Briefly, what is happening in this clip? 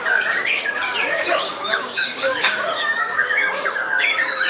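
A dense chorus of caged songbirds, white-rumped shamas among them, singing and calling over one another in many quick rising and falling notes without a break.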